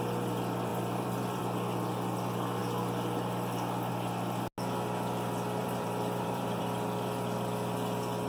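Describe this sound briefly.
Aquarium pump running with water bubbling: a steady hum under an even wash of water noise.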